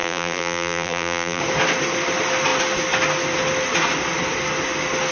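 Electric motor running steadily, a constant whirring noise with a steady whine, with faint brief scrapes every second or so.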